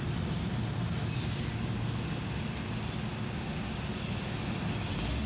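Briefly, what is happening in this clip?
Norfolk Southern diesel locomotives running light at low speed, their engines rumbling and growing louder as they approach.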